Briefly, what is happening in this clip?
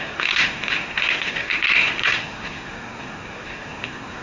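Plastic Square-1 puzzle clicking as its layers are twisted and flipped in quick bursts of turns.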